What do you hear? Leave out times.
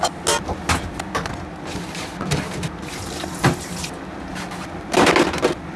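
Dishes and stainless steel bowls, a pot and its glass lid clinking and knocking as they are moved about a stainless steel sink and drainer: scattered clinks throughout.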